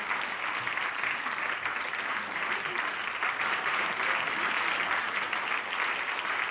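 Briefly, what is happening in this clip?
Audience applauding steadily after a wind band's performance.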